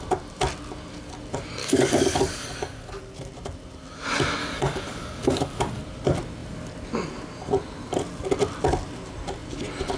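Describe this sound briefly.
Scattered small clicks and taps at irregular spacing.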